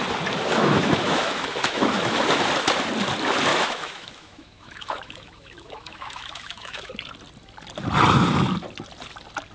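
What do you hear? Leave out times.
An Asian elephant wading and splashing in a shallow pond, water sloshing and splashing in uneven surges.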